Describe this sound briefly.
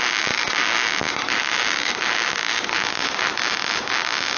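Arc welding on steel: the arc crackles and sizzles while laying finish-weld beads.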